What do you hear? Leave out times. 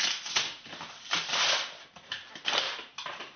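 Large cardboard box being pulled open by hand: irregular bursts of cardboard flaps scraping and rustling.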